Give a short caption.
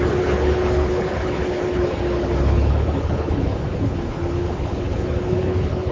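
Car interior sound while driving slowly: a steady low engine and road rumble with a faint steady hum, heard from inside the cabin.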